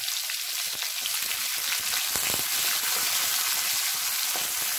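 Sliced onions sizzling in hot oil in a kadai while they are stirred with a wooden spatula: a steady frying hiss.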